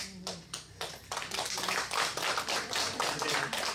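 Audience applauding: a few scattered claps, then many people clapping together from about a second in, fading just at the end.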